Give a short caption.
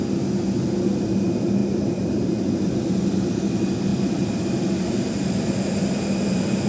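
Jet airliner turbines running steadily: a constant hum with several high-pitched whining tones above it, unchanging throughout.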